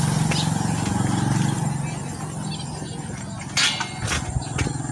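A small engine running with a low, pulsing hum that fades over the first two seconds, then a few sharp clicks or knocks about four seconds in.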